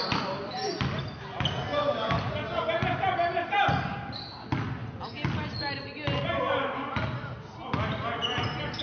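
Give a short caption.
Basketball game in an echoing gym: a ball bouncing on the hardwood floor in short sharp knocks, mixed with players' and onlookers' shouting and talk throughout.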